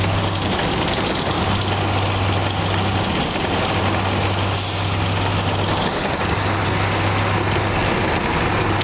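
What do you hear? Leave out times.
Steady engine hum and road noise inside a moving vehicle's cabin, with the low hum dropping out briefly a few times and a few short passing whooshes.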